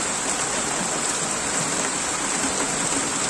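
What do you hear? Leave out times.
Steady rain falling, an even hiss with scattered ticks of single drops striking.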